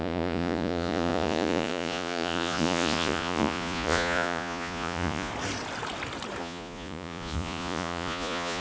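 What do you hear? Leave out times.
Wind buffeting the microphone over sea waves washing against a rocky shore, with scattered knocks and rustles of movement on the rocks.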